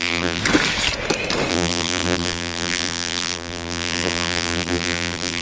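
Handling noise as hands work a freshly caught pink salmon on a pebble bank: rustling and scraping with many small irregular knocks and clicks.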